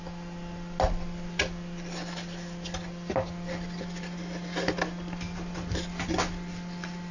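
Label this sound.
rotary tool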